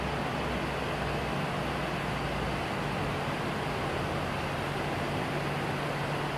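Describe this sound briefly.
A bank of electric fans running together: a steady rush of moving air under a low, even motor hum.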